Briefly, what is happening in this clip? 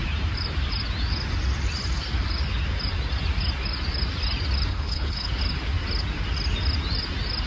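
Rural trackside ambience: insects chirping in a steady, evenly pulsing high rhythm, with a few faint higher chirps over it and a low steady rumble underneath.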